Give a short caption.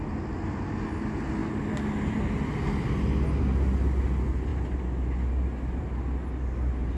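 City street traffic with buses' diesel engines running and passing, a steady rumble throughout.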